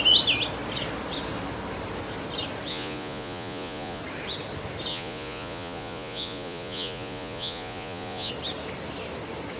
Blackbird possibly
I didn't see which bird this was as I was recording a video and kept the clip for this audio. I have cut the volume of a passing car. The bird singing maybe a blackbird, possibly blue tit, robin comes to mind or a starling which do imitate other birds.
off-video, March, morning, rural-garden, field-recording, South-Yorkshire